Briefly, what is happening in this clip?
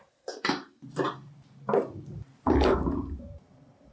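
Kitchen knife cutting through raw taro root on a cutting board.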